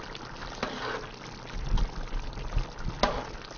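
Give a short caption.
Metal spoon stirring and ladling curry gravy in a large metal pot, with scattered sharp clinks and scrapes of the spoon against the pot over a steady simmering hiss from the curry.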